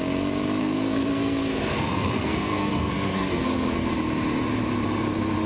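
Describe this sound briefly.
Motorcycle engine running under way on a dirt road, its pitch rising and falling repeatedly as the throttle opens and closes.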